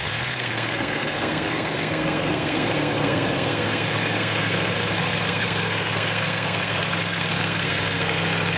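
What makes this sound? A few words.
truck engine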